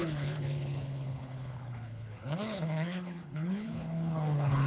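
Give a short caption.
Open-wheel single-seater race car's engine revving hard while the car slides and spins, its pitch climbing and dropping again and again.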